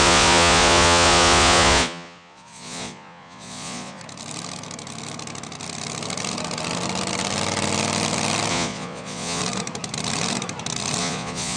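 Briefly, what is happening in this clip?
Supercharged engine of a modified two-wheel-drive pulling truck at full throttle under load of the pulling sled, its revs climbing and wavering up and down.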